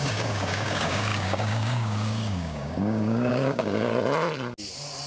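Rally car engine at speed, its pitch falling as it comes off the throttle, then climbing again as it accelerates. The sound breaks off abruptly for an instant near the end, and the engine then carries on at a steady pitch.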